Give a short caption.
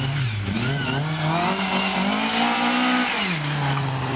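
Rally car engine revving hard under acceleration.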